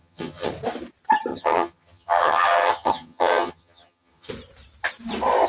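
Chickens clucking, a string of short calls one after another as they gather for scraps of food.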